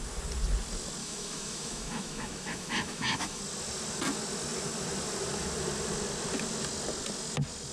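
Honeybees buzzing steadily around an open hive, with a few sharp knocks of wooden frames and hive boxes as the hive tool works the frames and the super is handled. The two loudest knocks come near the end, about a second apart.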